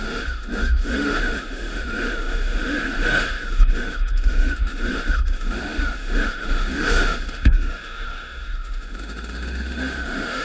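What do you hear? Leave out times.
250 cc two-stroke enduro dirt bike being ridden off-road, its engine revving up and down again and again, with knocks and clatter along the way.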